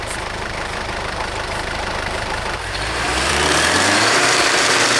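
Hyundai Galloper SUV engine idling, then revving up from about three seconds in as the stuck SUV tries to pull free of deep snow. A rising hiss of tyres churning snow comes in with the revs and peaks near the end.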